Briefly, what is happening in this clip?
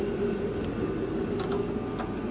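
Steady hum of a space station module's ventilation fans and equipment, with several steady tones over a soft rushing noise.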